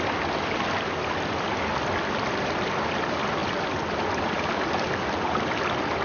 種瓜坑, 成功里, 埔里鎮 - Rivers and stone
Brook, In the river, stream
Zoom H2n MS+XY